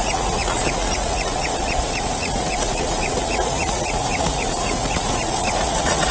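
Eurasian hobby chick giving faint begging calls while being fed: a rapid, even series of short high chips, about three or four a second, fading out near the end, over a low steady hiss.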